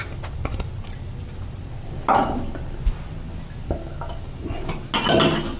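A few scattered clinks and knocks of metal kitchenware, the loudest about two seconds in and a quick run of them near the end.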